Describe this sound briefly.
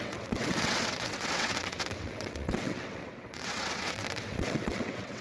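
Fireworks display fired close by.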